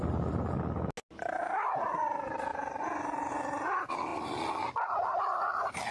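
A steady, noisy rumble cuts off about a second in. Then a dog vocalizes in long, wavering howl-like sounds that bend up and down in pitch.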